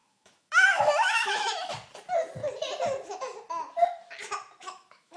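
Baby laughing hard: a long, loud belly laugh starting just under a second in, then a run of shorter laughs.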